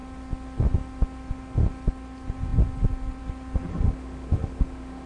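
A steady electrical hum made of several held tones, with irregular soft low thumps scattered through it.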